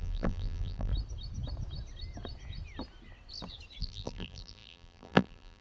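A small songbird singing a quick run of high, repeated notes, about five a second, twice over. Footsteps knock on wooden boardwalk planks, with one loud knock near the end, over a low rumble in the first two seconds.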